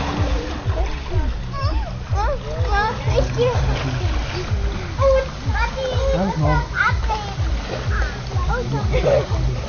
Bestensee, Pätzer Hintersee, lake ambience with kids at the bathing place
(Sony PCM D50, Primo EM172)